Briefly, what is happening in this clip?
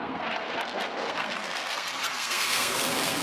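Jet fighter flying a display pass, its engine making a loud, dense roar.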